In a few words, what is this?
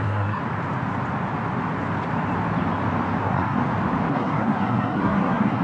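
pistol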